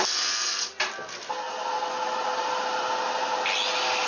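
A power tool running: a short burst of hiss, then from about a second and a half in a steady whine over a hiss, which grows brighter near the end.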